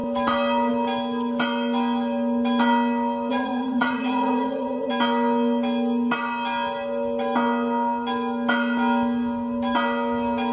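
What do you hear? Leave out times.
Two church bells, tuned to G and B-flat, swinging and ringing together in a full peal.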